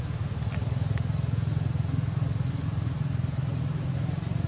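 Steady low rumble of an engine running without change, with a few faint ticks over it.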